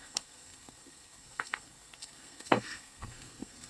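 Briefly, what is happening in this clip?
Scattered sharp clicks and taps of metal tweezers and small plastic LEGO pieces knocking on a tabletop and on each other as bricks are picked up and pressed onto a small model.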